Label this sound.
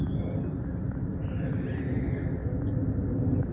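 jet airliner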